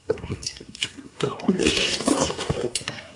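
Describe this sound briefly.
Several people eating ginseng chicken soup close to the microphones: wet chewing, lip-smacking and slurping of broth, with spoons and chopsticks clicking against bowls.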